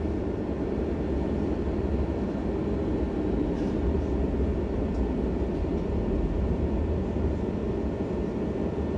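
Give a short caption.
Tram running along its rails, heard from inside the car: a steady low rumble of motors and wheels.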